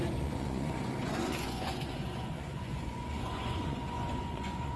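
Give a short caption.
Alishan Forest Railway Shay geared steam locomotive SL-25 running slowly past and away, a low steady rumble with hissing steam, under a steady high tone.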